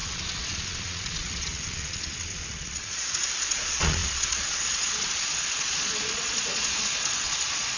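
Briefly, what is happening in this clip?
Micro Ace N-scale model electric trains running along the track.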